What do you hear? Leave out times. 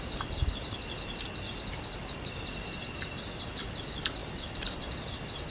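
Night-time forest insect chorus: a rapid, evenly pulsing high chirp over a steady high whine, going on unbroken. A few faint clicks come through now and then.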